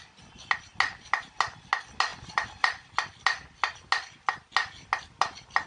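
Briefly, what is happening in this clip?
Armature being driven out of a 16 kg breaker hammer's housing.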